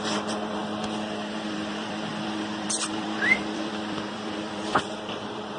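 Steady low electrical hum, with a short scrape a little past two and a half seconds in, then a brief rising puppy squeak, and a single sharp knock, the loudest sound, about four and a half seconds in.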